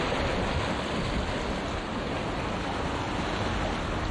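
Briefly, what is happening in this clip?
Small sea waves washing against rocks along the shore, with wind rumbling on the microphone.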